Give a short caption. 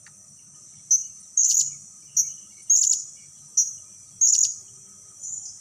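Blue-crowned hanging parrot (serindit) lure calls.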